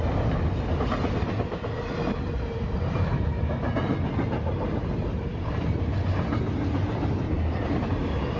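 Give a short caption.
Double-stack intermodal container cars of a freight train rolling past close by: a steady, continuous rumble with the wheels clicking rhythmically over the rails.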